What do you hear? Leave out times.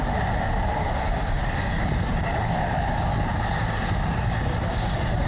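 Delta airliner's jet engines running at high power, a loud steady roar with a heavy low rumble of jet blast.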